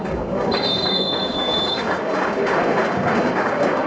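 Referee's whistle blown in one long blast about a second in, followed by crowd applause and voices from the stands.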